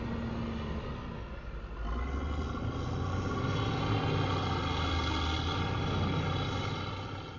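Wheel loader's diesel engine running as the machine drives through sand, getting louder about one and a half seconds in. The sound fades out and cuts off near the end.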